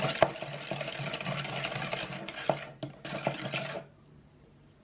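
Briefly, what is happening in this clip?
Wire balloon whisk beating egg, sugar and oil in a plastic bowl.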